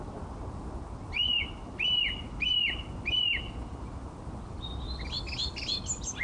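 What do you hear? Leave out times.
A songbird singing.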